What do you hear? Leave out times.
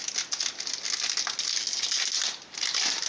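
Foil trading-card booster pack wrapper crinkling as it is pulled open and the cards are drawn out. It crackles all the way through.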